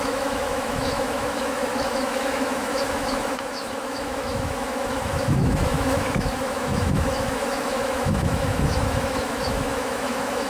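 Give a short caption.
A swarm of Japanese honeybees buzzing in flight around their lure, a dense steady hum with repeated louder low swells.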